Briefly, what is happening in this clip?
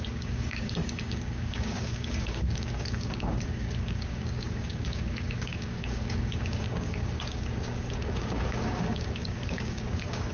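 Kitchen cooking sounds: faint water sounds over a steady low hum, with a few sharp knocks scattered through.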